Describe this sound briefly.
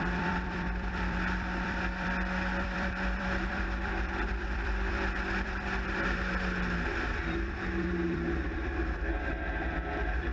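Spridget race car's four-cylinder engine running hard at near-steady revs, under a constant rush of wind noise from the open cockpit.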